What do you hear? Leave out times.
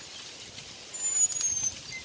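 A few short, high bird chirps.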